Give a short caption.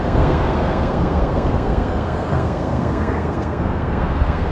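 Steady wash of ocean surf mixed with wind noise on the microphone.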